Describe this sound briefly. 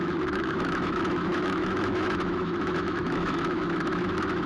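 250 cc quad ATV engine running hard under throttle, heard loud and close from a camera mounted on the machine. Its pitch rises and falls as the throttle is worked.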